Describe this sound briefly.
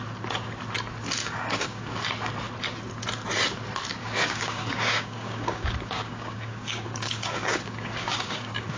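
Close-miked eating: wet mouth smacks and clicks, many short ones in a row, as spoonfuls of sea urchin roe are eaten.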